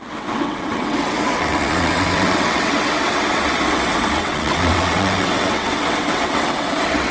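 Uchida Aerocut One card cutter running: a steady mechanical whir from the machine feeding and transporting a printed sheet, with a low hum that swells and eases.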